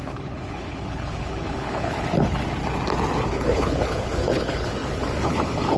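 A Ford Endeavour SUV rolling slowly over a gravel driveway, its engine running low and its tyres crunching the stones. The sound grows louder as it comes close, with a few sharp pops of gravel under the tyres.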